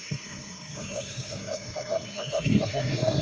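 Birds chirping: a quick run of short repeated calls from about a second in, with higher gliding chirps above, over a faint steady background.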